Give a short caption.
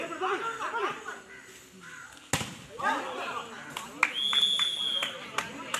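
Volleyball rally: several sharp hits of hands on the ball.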